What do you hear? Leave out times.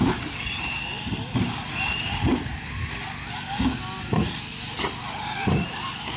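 RC off-road cars racing on a dirt track: their motors rise and fall in pitch as the cars pass, with irregular thumps throughout.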